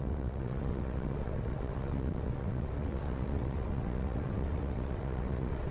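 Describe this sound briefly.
Steady, loud wind rush and road rumble from riding a bike on the road.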